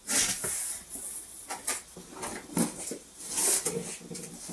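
Cardboard box being opened by hand: its flaps pulled open and rubbing against each other, giving several separate scrapes and rustles.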